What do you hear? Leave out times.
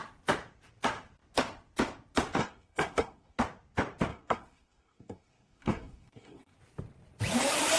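Repeated sharp wooden knocks, often in quick pairs or triples, as the top rail is driven down onto the tenons of a wooden bed-frame panel.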